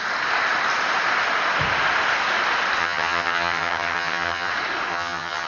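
A large audience applauding. The clapping swells up quickly, holds steady, and dies away near the end.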